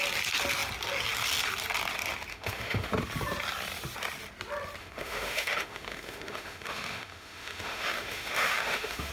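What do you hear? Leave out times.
Long latex modelling balloons being twisted and handled: the rubber rubbing and crinkling, with scattered sharp clicks.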